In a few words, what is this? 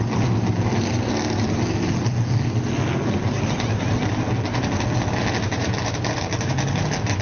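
race car engine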